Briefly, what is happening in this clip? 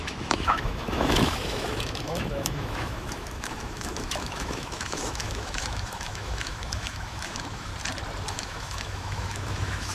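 Spinning rod and reel being cast and reeled in over wind on the microphone and moving creek water.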